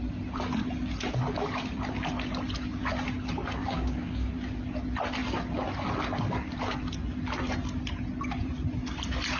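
Water splashing and sloshing in small irregular bursts as a dog wades through shallow pool water, over a steady low hum.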